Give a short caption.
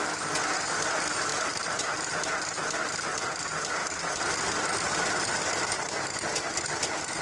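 Electric keropok slicing machine running, its blade cutting blocks of dried keropok dough with a steady rattling noise and frequent sharp clicks.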